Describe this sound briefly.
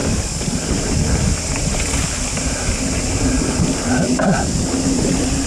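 Mountain bike tyres rolling over a dry dirt trail.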